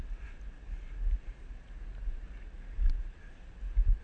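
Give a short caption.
Wind buffeting the microphone as a low rumble.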